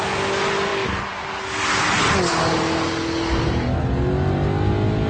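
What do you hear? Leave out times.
Car engine accelerating hard through the gears: the note climbs steadily, drops sharply at each upshift and climbs again, several times over.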